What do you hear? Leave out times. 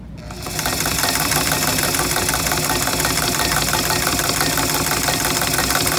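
Singer Model 66-16 sewing machine running steadily and stitching fabric at a short stitch length: a rapid, even clatter of needle strokes.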